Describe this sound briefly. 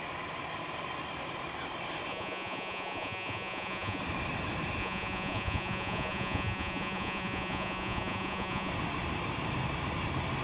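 Engines of parked fire apparatus running, a steady mechanical drone with a faint steady whine.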